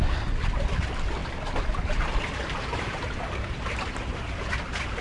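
Water lapping and sloshing against the bamboo poles of a floating fishing platform, a steady wash with a low rumble under it and a few faint knocks in the first couple of seconds.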